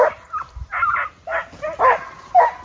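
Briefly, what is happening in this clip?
Segugio Italiano hounds barking.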